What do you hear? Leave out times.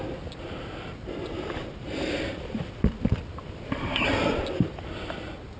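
A climber breathing hard in soft, regular swells while moving up a rock chimney.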